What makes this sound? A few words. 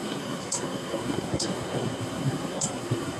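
computer mouse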